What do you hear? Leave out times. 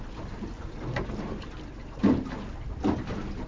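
Small outboard boat moving at trolling speed.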